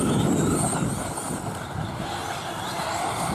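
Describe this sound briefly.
Radio-controlled off-road cars racing on a dirt track: motors whining and tyres on loose dirt, the sound swelling and fading again and again as the cars pass.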